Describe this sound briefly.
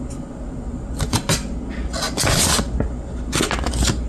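Hands handling a paper checklist insert and hard plastic hexagonal toy capsules: irregular bursts of paper rustling and crinkling mixed with short clicks and taps of plastic being set down and touched.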